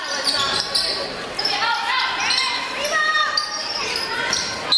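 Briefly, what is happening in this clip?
Basketball dribbled on a hardwood court during live play in a large gym, amid players' and spectators' voices.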